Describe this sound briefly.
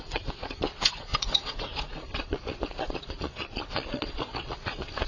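Close-up eating sounds.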